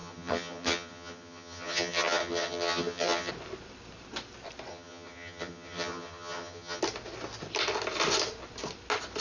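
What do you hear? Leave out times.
Hands handling and twisting insulated electrical wires together: irregular light rustles, scrapes and small clicks.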